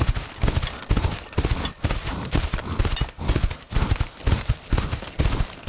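American bison galloping on a packed-snow trail, their hooves thudding in a quick, uneven rhythm of about four beats a second.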